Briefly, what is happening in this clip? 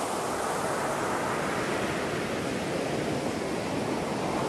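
Ocean surf breaking on a beach.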